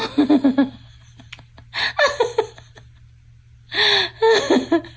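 A woman's voice in several short wordless bursts of laughter and gasping.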